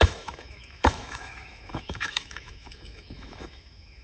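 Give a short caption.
Short-handled Arvika 5 Star axe splitting wood rounds set on the ground.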